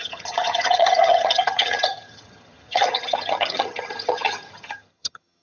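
1960s American Cut Crystal soda siphon dispensing seltzer into a drinking glass in two squirts, water splashing and filling the glass, with a short click near the end. The old CO2 cartridge has little pressure left, so the water comes out barely carbonated.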